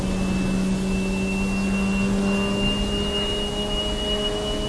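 Electric RC model airplane flying: a steady propeller drone with a high brushless-motor whine above it, both rising slowly in pitch. It is a 2100 mm fibreglass-and-balsa Cessna 182 Skylane driven by a brushless motor on a 6S LiPo pack.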